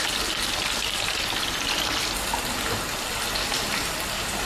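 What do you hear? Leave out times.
Foli fish koftas deep-frying in oil over medium heat in a wok, a steady crackling fry that swells louder a few times as pieces go in and are turned with tongs.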